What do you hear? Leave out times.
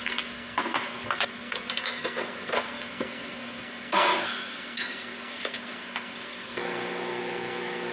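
Metal ice cream scoop scraping and clinking against a glass.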